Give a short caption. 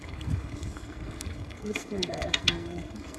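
A metal spatula scooping ghee into a large metal pot of cooking tripe, clicking and knocking against the pot a few times over the simmering of the pot's contents.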